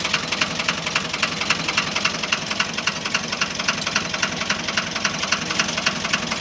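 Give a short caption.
Ford 4600 tractor's three-cylinder diesel engine idling steadily, with an even, rapid pulse from its firing strokes.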